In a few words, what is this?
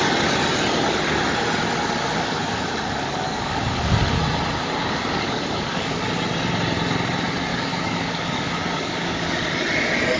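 tractor engine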